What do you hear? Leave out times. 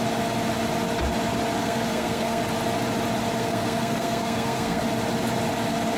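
Garlic frying gently in butter in a hot grill pan over a steady hum, with a few light knocks.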